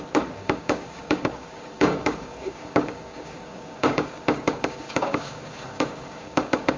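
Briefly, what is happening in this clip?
Chalk writing on a blackboard: a string of irregular short taps and scratches as each stroke is drawn.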